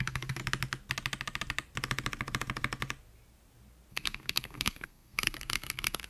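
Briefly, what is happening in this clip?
Typing on an Akko ACR Pro Alice Plus Alice-layout mechanical keyboard with Akko CS Crystal linear switches, an aluminium plate and Cherry-profile PBT keycaps, first in stock form with two short pauses.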